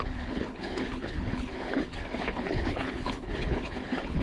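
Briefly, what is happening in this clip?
Mountain bike being ridden over rough, rocky trail: frequent rattling clicks and knocks from the bike and tyres over a low rumble.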